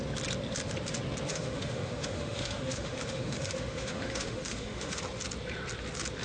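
Plastic 3x3 speed cube being handled and turned, giving irregular light clicks over a steady room hum.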